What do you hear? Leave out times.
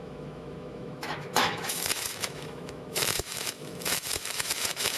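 Stick (arc) welding: after a few clicks.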